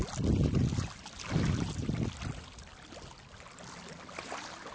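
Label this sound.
wind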